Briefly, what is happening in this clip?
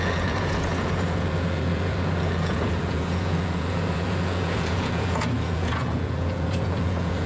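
Diesel engine of a Takeuchi compact construction machine running steadily under work, with scattered clanks and knocks of metal.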